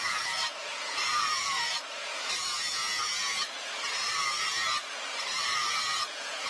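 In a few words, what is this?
angle grinder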